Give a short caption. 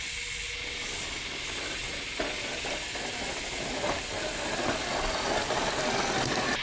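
1/6-scale FMS Jimny RC crawler working over dry pine needles, roots and twigs.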